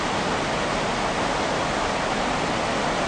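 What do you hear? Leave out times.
Rushing white water of a rainforest creek cascading over boulders, a steady loud rush.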